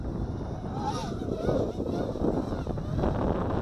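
Wind buffeting the microphone with a steady low rumble, over the faint whine of a small FPV racing quadcopter's motors as it flies some way off.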